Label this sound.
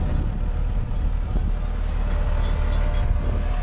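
tractor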